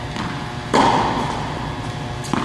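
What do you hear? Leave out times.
Tennis ball struck by rackets in a rally.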